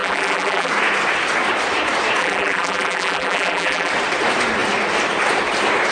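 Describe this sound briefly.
Audience applauding.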